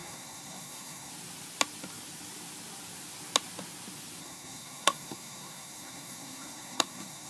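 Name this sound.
computer mouse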